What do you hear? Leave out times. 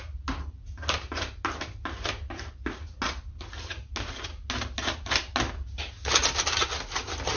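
Paper being peeled and torn off a journal page: a long run of short scratchy rips and scrapes.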